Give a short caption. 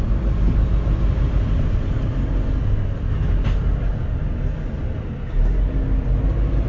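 Lorry engine and road noise heard from inside the cab while driving at low speed, a steady low drone with a couple of faint clicks.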